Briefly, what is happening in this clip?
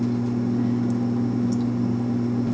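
Water poured from a plastic jug into a glass measuring cup and from the cup into a saucepan, with light clinks of glass. A steady low hum runs under it.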